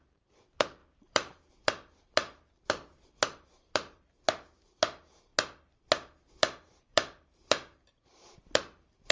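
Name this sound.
hammer on anvil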